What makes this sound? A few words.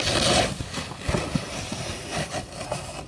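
paper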